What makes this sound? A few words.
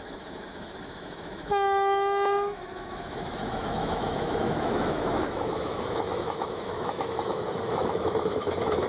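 train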